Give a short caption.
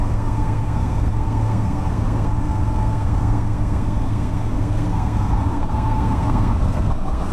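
Road noise heard from inside a moving car: a steady low rumble of tyres and engine.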